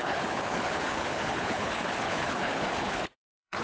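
Steady rushing of shallow river water running over stones, broken by a brief total dropout near the end.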